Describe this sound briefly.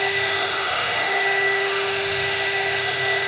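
Handheld craft heat gun (embossing heat tool) blowing steadily while it dries wet decoupage medium: an even fan rush with a thin, high, steady whine and a lower hum.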